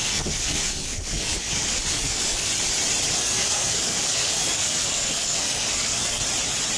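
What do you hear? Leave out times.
Cyclone wind and heavy driving rain: a loud, steady rush of noise, with gusts buffeting the microphone.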